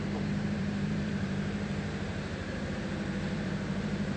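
A heavy engine idling with a steady, even low hum and a fast, regular pulsing underneath.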